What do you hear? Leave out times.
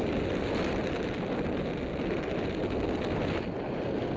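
Airflow buffeting the microphone of a camera on a tandem paraglider in gliding flight: a steady rush of wind noise that eases briefly a couple of times.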